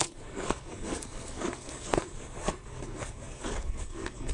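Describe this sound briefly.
Shaved ice crunching as it is bitten and chewed, a dense crackle of many small crunches.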